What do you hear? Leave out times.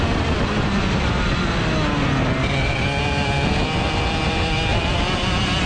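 ROK GP 125cc two-stroke kart engine at racing speed, heard from on board: its pitch climbs on the straights and drops sharply as the driver lifts and brakes for corners, several times over.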